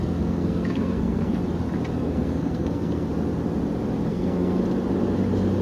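Automatic car's engine hum and tyre noise heard from inside the cabin, steady and low, as the car pulls away from a green light and drives on.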